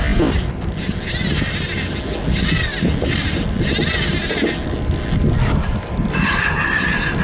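Spinning reel clicking in an uneven, ratchet-like run. From about six seconds in, a wavering higher whine joins it.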